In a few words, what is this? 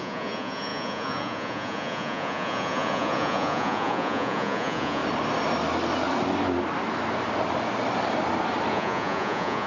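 road traffic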